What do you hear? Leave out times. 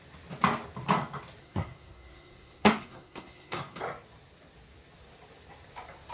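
Food-processor attachment on a stand mixer running as it chops an onion.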